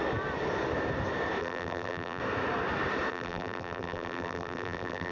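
Lockheed C-130 Hercules' four turboprop engines running as the aircraft rolls along the runway: a loud, steady rumble with a high whine held at one pitch.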